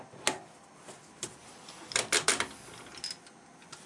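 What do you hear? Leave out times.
Metal clacks and clinks as a knurling tool holder is set onto a stopped metal lathe's toolpost and adjusted.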